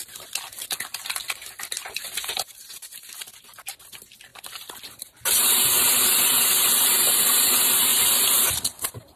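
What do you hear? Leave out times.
Hands rubbing and lathering soap.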